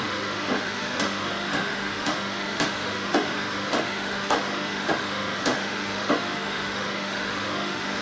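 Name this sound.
hammer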